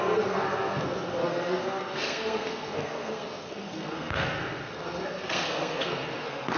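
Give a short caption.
About six sudden thuds of bodies being thrown and slammed onto a padded gym mat during martial-arts takedowns, each dying away in a large echoing hall.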